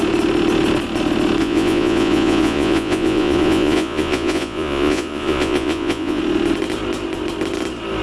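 A motorcycle engine running steadily with a rapid, crackling buzz. It eases off briefly about three and a half seconds in and again near the end.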